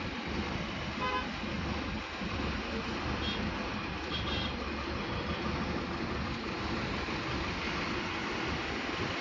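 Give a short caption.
Steady engine and road-traffic rumble heard from inside a lorry cab in a jam.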